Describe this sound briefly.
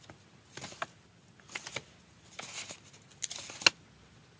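Pages of a CD lyric booklet being turned by hand: quiet, irregular paper rustles and flicks.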